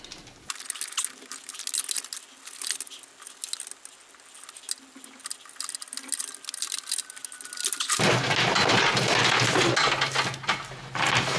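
Plastic-insulated electrical wire rustling, scraping and clicking as a tangled coil is pulled and shaken apart by hand, in irregular bursts that are thickest and loudest about two-thirds of the way in.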